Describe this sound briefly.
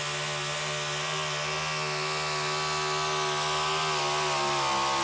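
Engine of a Ford pro stock four-wheel-drive pulling truck running at high revs under full load as it drags the pulling sled.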